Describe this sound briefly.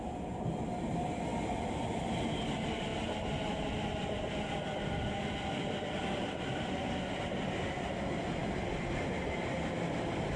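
Greater Anglia Class 720 Aventra electric multiple unit running past close by: a steady rumble of wheels on rail with the whine of its traction motors over it.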